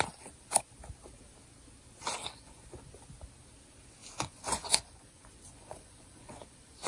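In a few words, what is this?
stress ball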